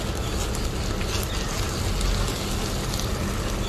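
Thick white sauce with Maggi noodles sizzling in a pan on the stove: a steady hiss with small scattered crackles.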